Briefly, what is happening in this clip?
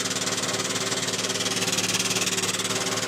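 Air-over-hydraulic pump of an 8-ton long-ram jack running on 120 psi shop air, pumping steadily with an air hiss as the ram rises smoothly.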